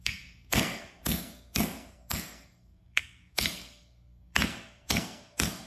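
A hammer striking the aluminum body of a Wyze smartwatch on a concrete floor: about a dozen sharp knocks, roughly two a second, with a short break midway.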